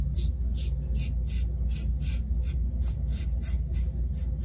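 Timeless 0.68 titanium safety razor scraping through lathered stubble on the cheek in short, light strokes, about three a second, during a second pass with no pressure applied. A steady low hum sits underneath.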